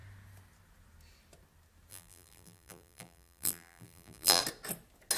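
Wrench clicking and clinking against the brass choke nuts and metal carburetor fittings as the choke plungers are tightened down, with scattered light ticks and then a few sharp clanks near the end.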